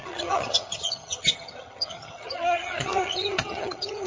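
Live court sound of a college basketball game: a basketball bouncing on the hardwood floor in scattered sharp knocks, with players' voices calling out on the court and no crowd noise.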